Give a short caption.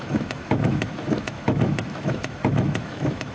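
Heavy thunderstorm rain pattering on a vehicle's windshield and roof, heard from inside: dense, irregular drop hits over a rush of rain that swells and fades over and over.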